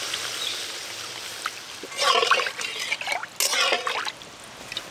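Water pouring from a bowl into an aluminium kadai of fried spice paste, trickling in with a steady hiss. About two seconds in, a metal ladle stirs and scrapes the pan in a few loud strokes.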